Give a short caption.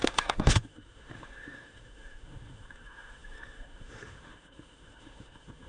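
Shallow river water sloshing and splashing around a wader's feet at a boat ramp, with irregular small knocks.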